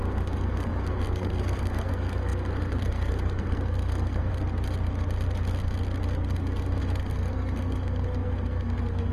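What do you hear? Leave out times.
Cessna 152's four-cylinder Lycoming O-235 engine and propeller heard from inside the cabin, running with a steady drone as the plane rolls along the runway.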